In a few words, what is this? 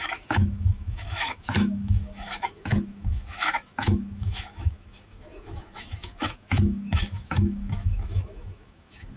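trading cards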